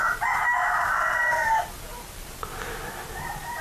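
A rooster crowing faintly: one long crow for most of the first two seconds, then a fainter call.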